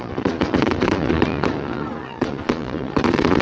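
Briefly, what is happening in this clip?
Aerial fireworks going off.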